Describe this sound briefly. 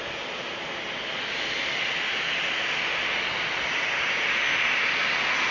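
Airbus A320-214's twin CFM56 turbofan engines running at low thrust while the airliner taxis through a turn on the runway.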